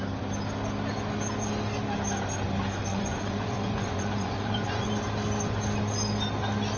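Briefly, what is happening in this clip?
Caterpillar D6R XL bulldozer's diesel engine running steadily at working speed.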